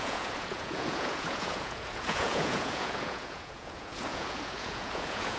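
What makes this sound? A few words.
waves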